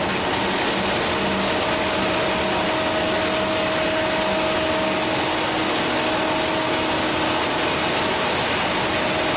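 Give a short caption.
Fourdrinier paper machine running: a steady, dense mechanical hum and rush of rolls and drives, with a whine that fades in and out.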